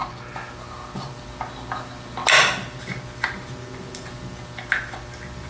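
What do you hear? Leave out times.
Small plastic clicks and knocks as a replacement impeller assembly is slid into the housing of an ATI PowerCone skimmer's DC pump and its parts are lined up and seated.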